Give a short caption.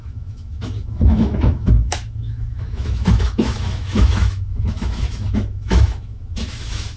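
Kitchen handling noises.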